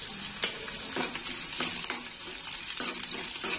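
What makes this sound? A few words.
frying spices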